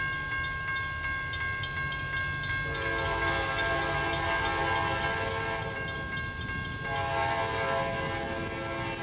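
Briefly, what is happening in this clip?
Diesel locomotive horn on an approaching CSX GE CW44AC freight, sounding the grade-crossing signal.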